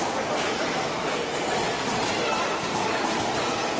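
Indian Railways passenger coaches rolling along a station platform: a steady noise of wheels running on the rails.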